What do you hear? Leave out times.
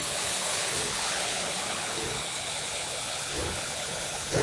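Rebuilt Bulleid Pacific steam locomotive 34027 Taw Valley starting a heavy ten-coach train, with a loud hiss of escaping steam.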